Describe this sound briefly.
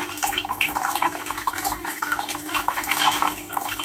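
Small homemade tabletop rock fountain running: a thin stream of water trickling and splashing down artificial rock into its basin, with fine drips throughout and a steady low hum underneath.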